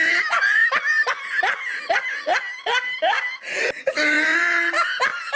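A person laughing hard in a quick run of short 'ha' bursts, with longer drawn-out voiced sounds at the start and again about three and a half seconds in.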